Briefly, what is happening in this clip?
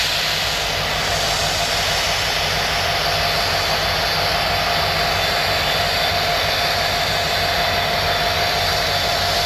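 BNSF EMD SD75M diesel-electric locomotive passing slowly close by, its engine running steadily under load with a steady whine over the engine noise.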